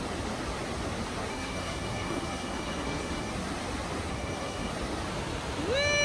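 Steady rushing of Tamanawas Falls, a tall plunging waterfall, heard as an even wash of noise. Near the end a single long, held high-pitched call rises over it.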